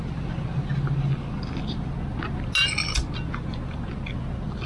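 A metal spoon clinking against a plate while eating: two sharp clinks close together about two and a half seconds in, with a few faint taps around them. A low steady hum stops about a second in.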